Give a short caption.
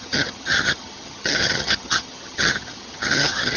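Fountain pen nib scratching across paper in many short, irregular strokes of handwriting, faint.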